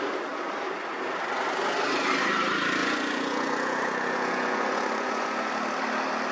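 Road traffic driving slowly past close by: a lorry and then a bus, their engines running at low speed, with a three-wheeler auto-rickshaw's small engine coming up near the end.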